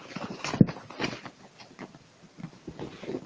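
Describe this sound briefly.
A kitten scuffling and play-fighting with a sleeved arm on a fabric sofa: irregular rustling and rubbing of cloth with bumps and knocks.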